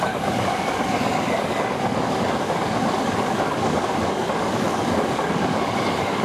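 Gatwick Express electric passenger train passing through the platform at speed without stopping, a loud, steady rush of wheels on rails.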